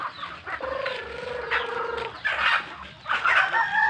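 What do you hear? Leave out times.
A flock of chickens clucking and calling over one another, with a rooster crowing.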